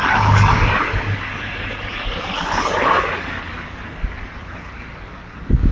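Cars driving past on a street, tyre and engine noise swelling and fading, loudest as one passes close in the first second and again around three seconds in, then quieter. Short wind buffets on the microphone near the end.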